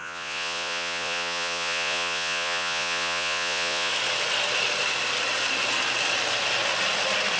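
Drive motors and gearboxes of an iRobot Create robot base running steadily as it drives along a wood floor, a continuous whirring with a high whine, starting a moment in.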